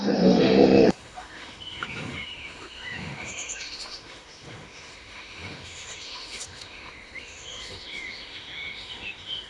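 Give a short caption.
Cattle mooing.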